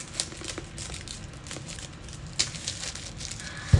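Clear plastic bag crinkling and crackling as it is pulled off a book, with a single thump near the end.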